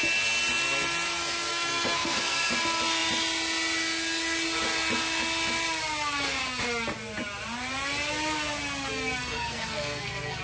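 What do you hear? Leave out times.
A small motor whines steadily.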